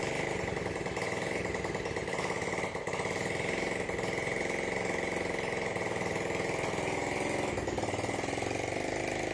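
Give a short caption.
Small engine of a homemade 4x4 mini rock crawler running steadily right after being started, with its drivetrain turning the wheels while the machine is raised on supports.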